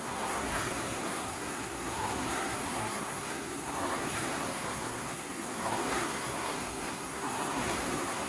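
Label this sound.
rowing machine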